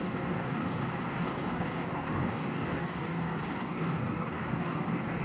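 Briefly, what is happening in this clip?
Rice combine harvester's diesel engine running steadily under load while it cuts, with a steady hum.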